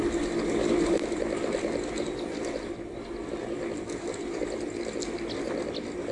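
Bicycle rolling downhill on a concrete paver road: steady rumble of the tyres over the block joints, with rattling from the bike and light scattered clicks.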